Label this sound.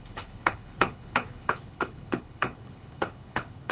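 hand blade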